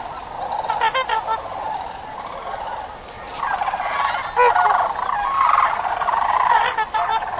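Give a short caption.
A chorus of many large waterbirds calling at once: sandhill cranes' rolling, rattled calls mixed with goose-like honking. The calls overlap continuously and swell into louder clusters several times.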